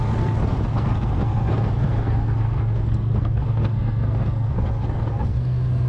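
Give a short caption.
Motorboat engine running steadily at speed, with wind buffeting the microphone.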